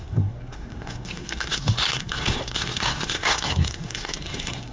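Foil wrapper of a Panini Illusions football card pack being torn open and crinkled by hand. The crackling rustles thicken about one and a half seconds in and die away near the end.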